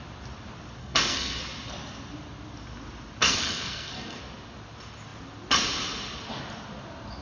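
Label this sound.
barbell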